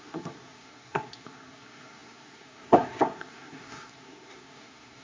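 A few light clicks and knocks of a mug being handled and set down on a wooden workbench, the loudest pair about three seconds in, over faint room noise.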